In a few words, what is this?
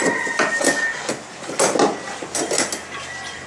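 hand tools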